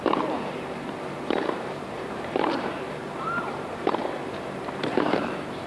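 Tennis rally: rackets striking the ball back and forth, five sharp pocks about a second or so apart.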